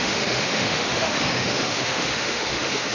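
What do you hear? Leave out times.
Heavy rain pouring down steadily onto a corrugated metal roof and surrounding trees, a dense even rush.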